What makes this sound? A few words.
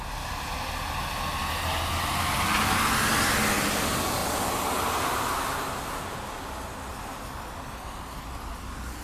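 traffic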